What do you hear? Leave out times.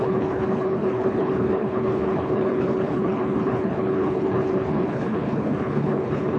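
Cummins ISM diesel engine of a 2010 MCI D4500CL highway coach running steadily at cruise, heard from inside the bus.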